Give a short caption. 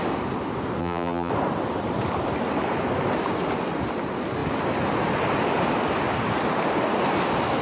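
Ocean surf.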